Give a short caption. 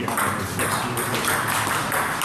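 Table tennis balls clicking off bats and tables during play, a run of sharp irregular ticks, over voices echoing in a large sports hall.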